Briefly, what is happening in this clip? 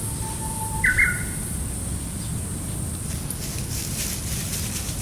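Outdoor ambience with a steady low rumble and a high hiss.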